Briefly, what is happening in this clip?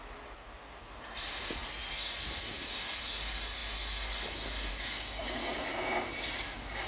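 An HST (InterCity 125) running into the platform, led by a Class 43 diesel power car.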